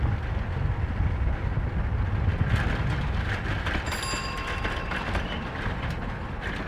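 Steady low rumble of a vehicle's engine and tyres heard from inside as it drives a mountain road, with wind noise from the open window. About four seconds in, a brief thin high tone sounds.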